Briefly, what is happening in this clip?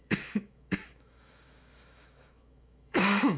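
A person coughing.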